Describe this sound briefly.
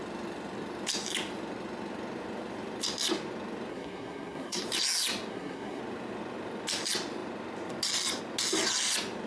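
Vacuum suction handpiece of a hydrodermabrasion machine, with a diamond microdermabrasion tip, working over facial skin: about a dozen short, irregular sucking hisses as it draws water and air off the skin, over a steady background hiss.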